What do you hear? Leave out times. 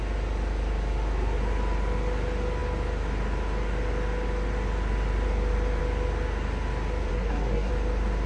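Richpeace industrial quilting and four-side sewing line running.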